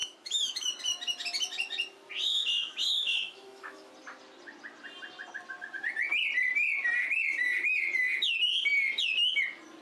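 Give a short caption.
Caged Chinese hwamei singing.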